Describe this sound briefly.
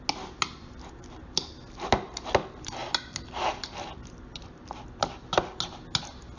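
A fork clinking and scraping against a bowl in irregular taps while ground beef and cottage cheese are stirred together, over a faint steady hum.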